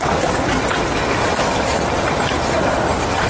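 Puppy lapping from a metal pail: faint scattered clicks and taps, with a quick run of them near the start.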